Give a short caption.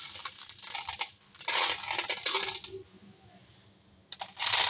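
Dry whole black urad dal grains rattling and clattering against a stainless steel bowl as a hand stirs and sifts them to pick out small stones, in three spells of rapid clicking.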